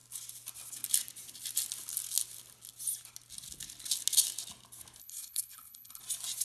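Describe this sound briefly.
Plastic-sheathed Romex electrical cable crinkling and rustling as it is pulled by hand through a plastic electrical box.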